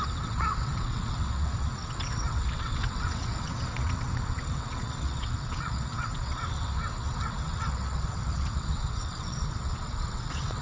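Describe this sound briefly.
Cat eating wet food from a metal tray right at the microphone, with scattered soft licking and chewing clicks, over a steady low rumble and a steady high whine.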